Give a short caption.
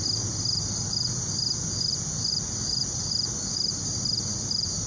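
Insects calling steadily outdoors.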